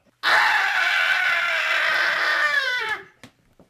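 A child's long, loud scream, held steady for over two seconds, then falling in pitch as it trails off.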